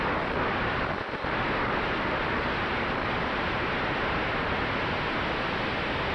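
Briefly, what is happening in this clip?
Onboard sound of a Sonicmodell Mako RC flying wing in flight: a loud, steady rush of airflow over the camera's microphone, mixed with the propeller and electric motor.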